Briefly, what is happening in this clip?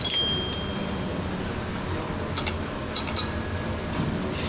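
Gym ambience.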